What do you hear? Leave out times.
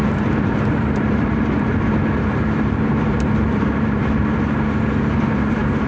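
Steady road and engine noise heard inside a moving car's cabin, an even drone with a constant low hum.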